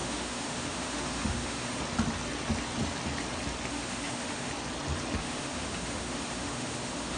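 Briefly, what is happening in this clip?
Meat and tomato pasta sauce sizzling in a frying pan over a steady low hum.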